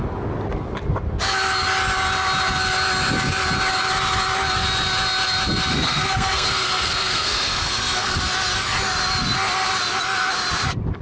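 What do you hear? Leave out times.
Power drill spinning a wire-brush attachment against asphalt: a steady motor whine over the scrape of the bristles.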